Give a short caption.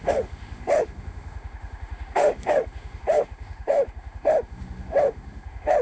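A dog barking over and over, about fifteen barks with short gaps between them, while it chases a dirt bike. A low, fast engine putter from the bike runs underneath.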